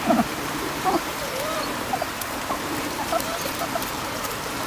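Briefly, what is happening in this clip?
Five-week-old Labrador puppies squeaking and whining in short, scattered yips as they play.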